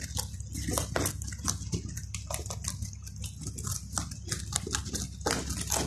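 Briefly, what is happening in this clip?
Several young rabbits chewing crisp green vegetables, a dense run of small, fast, crackly crunches.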